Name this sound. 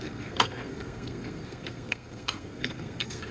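spoon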